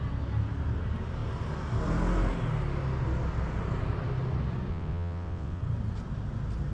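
City street traffic: a steady rumble of motor scooters and cars on the road, with one vehicle passing close and louder about two seconds in.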